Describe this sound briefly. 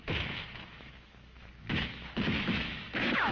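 Combat sounds: a run of gunshots and blasts in quick succession.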